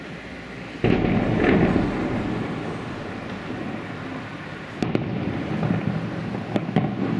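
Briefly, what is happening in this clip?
Aerial fireworks salute.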